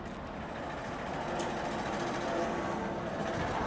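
Road traffic on a city street: a motor vehicle passing, its noise growing gradually louder, with a faint steady hum in the middle.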